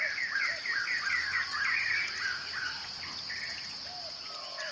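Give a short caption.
Wildlife ambience.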